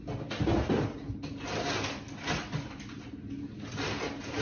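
Rummaging through kitchen storage: a heavy thump about a second in, then irregular rustling, scraping and knocking as things are shifted about in a search.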